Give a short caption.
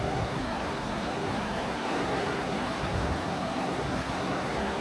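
Floodwater rushing fast down a street, churning and splashing white over a concrete slab along a house wall: a steady, unbroken rush of water.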